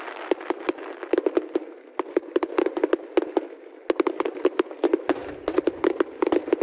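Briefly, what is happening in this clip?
Fireworks display.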